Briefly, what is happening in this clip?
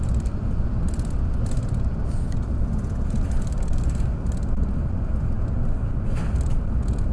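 Renfe Alvia train running at over 200 km/h, heard from inside the passenger car: a loud, steady low rumble and rush with frequent light clicks and rattles.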